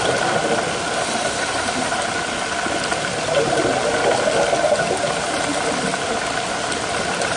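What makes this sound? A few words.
scuba bubbles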